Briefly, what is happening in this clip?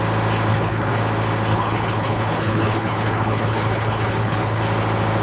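Antique circular sawmill running without cutting: a steady machine drone as the drive and large circular blade spin free.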